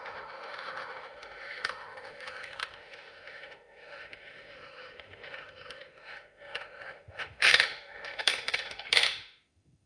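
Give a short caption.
Marbles rolling through a plastic marble run: a steady rolling whir as they circle the funnels and run along the tracks, broken several times by bursts of sharp clacks as they drop onto the plastic pieces.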